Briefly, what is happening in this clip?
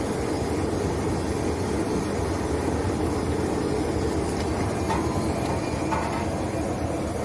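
Root-vegetable washing machine running steadily, its soft brush roller turning carrots in a water-filled stainless-steel tank.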